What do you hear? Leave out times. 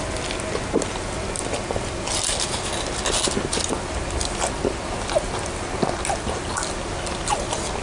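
Close-miked chewing and biting of a Double Quarter Pounder with Cheese: faint, wet mouth sounds with many small crunches and clicks.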